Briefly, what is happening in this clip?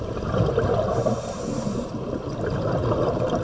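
Scuba diver breathing through a regulator underwater.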